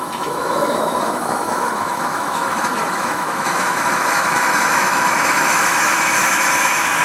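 Krups espresso machine hissing steadily as steam escapes around its brew head while it brews into the glass carafe, growing a little louder as it goes.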